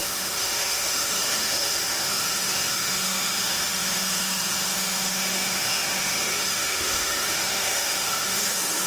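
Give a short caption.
Triumph 900 Premium band sawmill with a 15 kW electric drive running loudly and steadily as its saw head travels along a log, sawing it: a mechanical hum and hiss with a few fixed tones.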